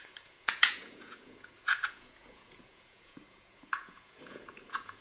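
Small screwdriver backing screws out of the metal caddy on a laptop hard drive: scattered sharp clicks and short gritty scrapes, with a quicker run of small ticks near the end.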